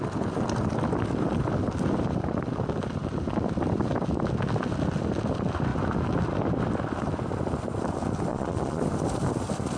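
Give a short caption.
Wind buffeting the microphone at the window of a moving Maruti Suzuki Alto, mixed with the car's tyre and engine noise on a dirt track: a steady rushing rumble that does not change.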